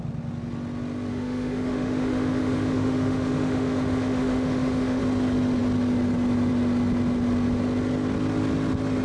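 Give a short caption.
ATV engines running.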